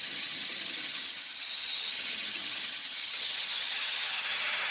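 Pere Marquette 1225, a 2-8-4 Berkshire steam locomotive, standing and venting steam with a loud, steady hiss.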